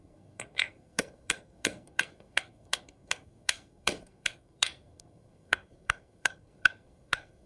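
Flint knapping: a small stone hammer taps along the edge of a flint flake to retouch it into a sidescraper. About nineteen sharp, clicking knocks come at roughly three a second, with a pause of about a second halfway through.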